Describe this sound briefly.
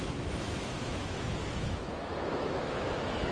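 Ocean surf breaking against a rocky shore: a continuous wash of waves that swells and eases as each one comes in, with wind buffeting the microphone.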